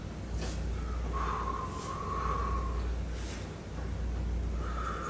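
Hands massaging bare legs on a towel-covered table: soft rustles and brushing strokes over a steady low hum, with two faint held tones.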